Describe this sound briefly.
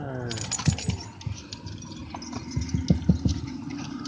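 A dog licking a glass window pane while a person's fingers press and tap on the other side: a run of small, irregular clicks and taps on the glass.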